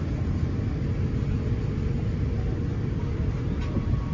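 Steady low rumble inside an Airbus A350 cabin, the background of the aircraft's air-conditioning and ventilation.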